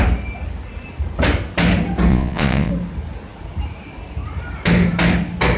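Boxing-glove punches landing with sharp slaps, in three quick combinations of three or four hits each.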